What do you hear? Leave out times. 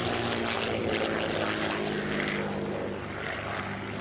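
Hawker Nimrod biplanes' Rolls-Royce Kestrel V12 piston engines flying past in a display.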